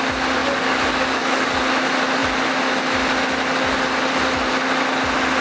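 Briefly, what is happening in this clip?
Truck-mounted concrete pump and concrete mixer truck running steadily during a pour: a continuous diesel engine drone with a steady hum over a low, uneven rumble.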